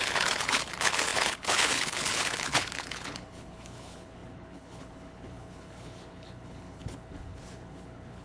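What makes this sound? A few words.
plastic packaging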